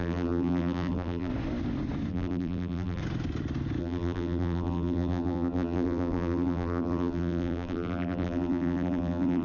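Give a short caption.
Dirt bike engine revving up and down over and over as the bike is ridden hard through a cross-country course.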